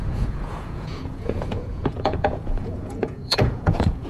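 Scattered clicks and knocks from a petrol pump's fuel nozzle being handled, with the sharpest, loudest clack about three and a half seconds in.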